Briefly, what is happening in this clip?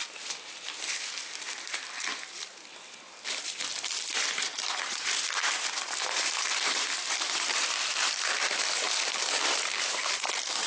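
White padded paper mailing envelope being handled and opened by hand, its paper crinkling and crumpling.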